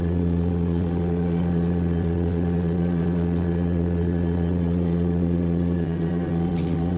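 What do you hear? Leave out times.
Yanmar compact tractor's diesel engine running steadily under the operator's seat.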